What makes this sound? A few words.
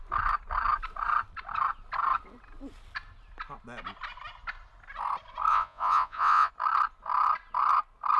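turkey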